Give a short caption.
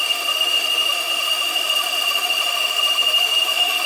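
Hydraulic pump of a 1:8 scale RC Caterpillar 390D model excavator running with a steady high whine as the boom and stone-filled bucket move.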